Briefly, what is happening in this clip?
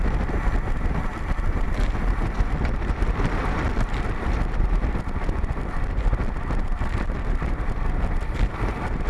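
Steady wind rushing over the microphone of a camera on a road bike ridden at race pace, with a deep, constant buffeting.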